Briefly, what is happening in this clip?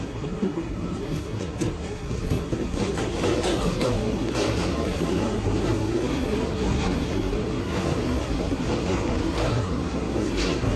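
New York City subway 4 train running along the track: a steady low rumble with a motor hum.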